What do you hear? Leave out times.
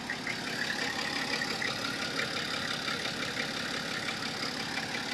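Nissan Safari's diesel engine idling steadily.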